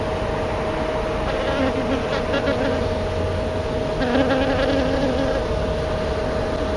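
Honey bee buzzing its wings close by in two spells, about two seconds in and again about four seconds in, each lasting over a second, over a steady background hum.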